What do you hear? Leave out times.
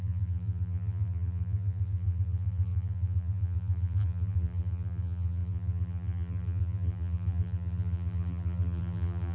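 Freight train passing close.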